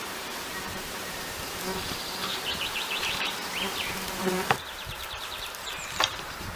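A bee buzzing close by, a steady low hum lasting a few seconds that stops just before the midpoint. Two sharp clicks come later, one near the middle and one over a second after it.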